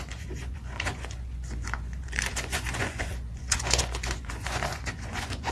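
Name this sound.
paper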